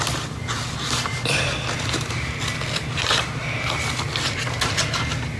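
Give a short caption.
Scissors snipping through notebook paper in short, irregular cuts, with the sheet rustling as it is turned.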